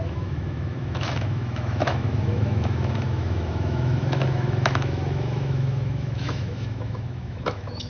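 A steady low engine drone in the background, with scattered sharp clicks and taps, several of them in the last couple of seconds as the small engine on the bench is handled.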